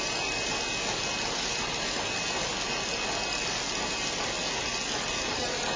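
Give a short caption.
DTH-320 multilayer laminating machine running steadily: an even mechanical noise from its motor and turning rollers, with a thin steady high tone in it.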